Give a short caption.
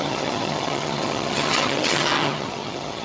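Two high-pressure LPG burners of a commercial gas stove burning with a steady rush of gas and flame.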